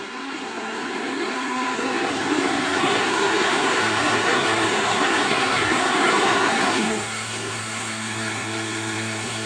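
Ventry 1.5 hp electric positive-pressure fan spinning up to full speed with a solid shroud wrapped around its propeller: a loud, rushing noise as the shrouded propeller is starved of air. About seven seconds in, the shroud comes off and the fan drops to a quieter, steadier hum.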